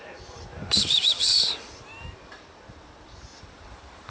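A bird's loud, harsh chattering call, under a second long, about a second in, followed by a faint short whistled note.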